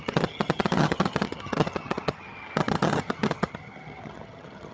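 Aerial firework shells bursting in a rapid salvo, dozens of sharp bangs close together. The bangs thin out and stop about four seconds in.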